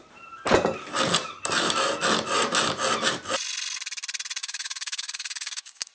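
Hand file rasping back and forth across the steel of a folding saw blade, smoothing the end where the hook was cut off. The strokes come about three a second, then turn quicker and thinner from about halfway.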